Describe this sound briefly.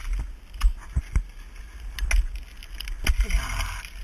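Ice axe picks and crampon front points striking a frozen ice flow: a series of sharp, irregular strikes.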